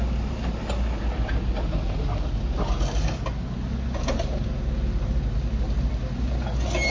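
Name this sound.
truck engine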